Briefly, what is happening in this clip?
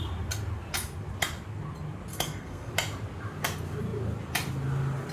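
A butcher's blade chopping into a hanging mutton carcass.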